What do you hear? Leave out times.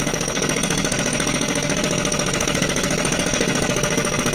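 Hydraulic breaker on a CAT mini excavator hammering a concrete slab in a rapid, continuous stream of blows.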